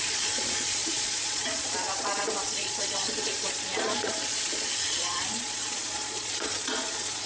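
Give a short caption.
Raw chicken pieces sizzling in hot oil with sautéed onion, garlic and ginger in a metal pot, a steady frying hiss. Scattered knocks and scrapes come from a wooden spoon and a metal ladle against the pot as the pieces are turned.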